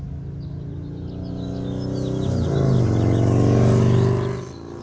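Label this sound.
motorcycle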